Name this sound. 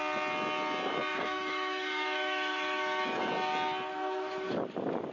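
train horn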